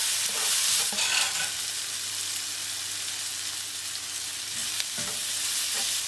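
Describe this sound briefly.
Onions and tomatoes sizzling in oil in a nonstick frying pan, stirred with a wooden spoon, with a steady frying hiss and a few short knocks and scrapes of the spoon against the pan.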